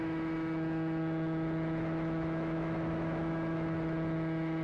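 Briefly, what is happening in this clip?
Radio-controlled model airplane's motor and propeller running steadily at high throttle, heard loud and close from a camera on the plane. The pitch sags slightly a few times.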